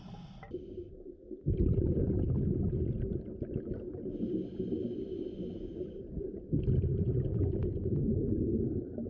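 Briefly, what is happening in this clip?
Scuba diver breathing underwater through a regulator.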